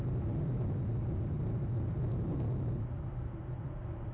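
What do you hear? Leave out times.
Wind buffeting an outdoor microphone.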